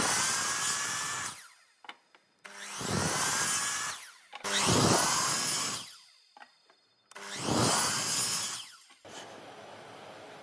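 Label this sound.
miter saw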